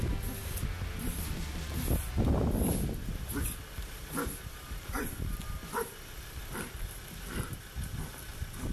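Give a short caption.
Live sound of a pickup-truck pull.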